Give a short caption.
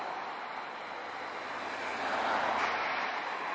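Road traffic passing close by.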